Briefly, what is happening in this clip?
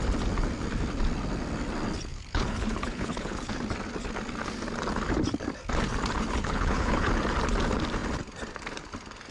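A full-suspension mountain bike (2021 Giant Reign) descending a dirt and rock trail: a steady rush of wind on a chest-mounted GoPro's microphone, mixed with tyre noise and the bike rattling and clicking over rocks.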